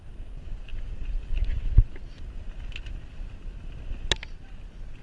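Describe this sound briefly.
Mountain bike rolling fast down a muddy forest trail: a steady low rumble of wind and tyres on the bike-mounted microphone.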